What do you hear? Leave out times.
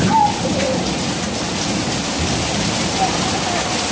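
Heavy rain pouring onto a paved driveway and tiled porch, a steady hiss.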